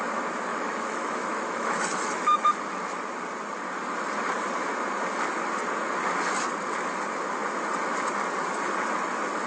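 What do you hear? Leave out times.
Steady road and engine noise inside the cabin of a moving car.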